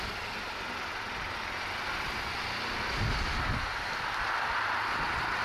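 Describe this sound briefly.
Motorcycle engine running as the bike rolls slowly on a wet road, under a steady hiss of wind and spray on the microphone.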